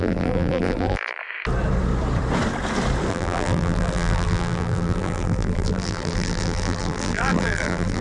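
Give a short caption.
A boat's engine idling steadily, a low even hum, with faint voices in the background.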